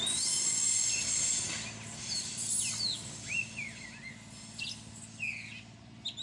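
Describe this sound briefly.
A passenger train moving away: its steady low engine drone slowly fades.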